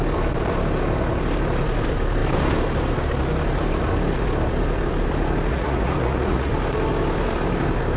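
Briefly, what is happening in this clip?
Compact tractor-backhoe engine running steadily under load as the backhoe digs and dumps dirt.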